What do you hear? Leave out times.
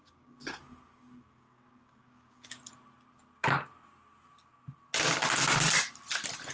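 A deck of oracle cards being handled: a few light clicks and taps as the cards come out of their box.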